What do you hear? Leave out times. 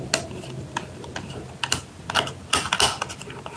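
Screwdriver tightening a terminal screw on a plastic two-way light switch: light, irregular clicks and taps.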